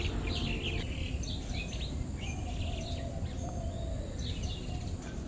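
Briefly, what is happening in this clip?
Birds chirping and singing over steady outdoor background noise.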